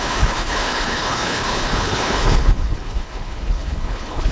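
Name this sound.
wind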